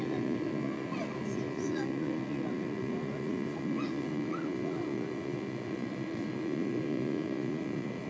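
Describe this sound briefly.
Steady cabin drone of a Boeing 737-800 climbing after takeoff, its CFM56 jet engines running at climb power and heard through the fuselage: a rushing noise with several low humming tones that pulse slowly.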